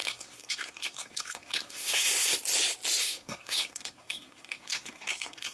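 Close-miked mouth noises of a person eating sauced chicken: many short wet clicks of chewing and of meat being bitten and torn off the bone, with a longer hiss about two seconds in.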